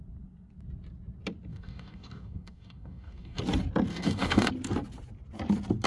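Footsteps crunching on gravel: a few light clicks, then two bursts of crunching, the first about a second and a half long, the second shorter, over a low steady hum.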